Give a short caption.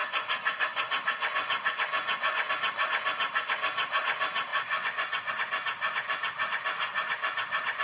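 Sound decoder in a Bachmann 56xx class model tank locomotive playing steam exhaust chuffs over hiss through its small speaker, running at speed.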